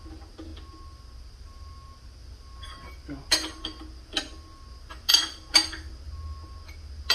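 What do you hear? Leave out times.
Irregular metal clanks, knocks and scrapes of a steel milling vise being slid and set on the cast-iron table of a Bridgeport milling machine, with wrench clinks as it is tightened down. A steady machine-shop hum runs underneath.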